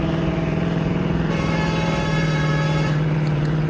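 A pulling vehicle's engine running loud and steady at an even pitch. Partway through it takes on a brighter, harsher edge for about a second and a half.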